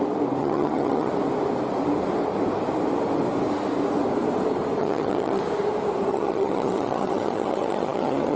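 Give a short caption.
Subway train running along an underground station platform: steady running and wheel noise with a motor hum that slowly rises and falls in pitch.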